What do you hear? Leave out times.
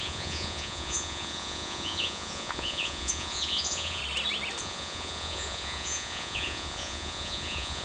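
Outdoor rural ambience: a steady high-pitched insect drone with many short bird chirps scattered throughout, over a low rumble.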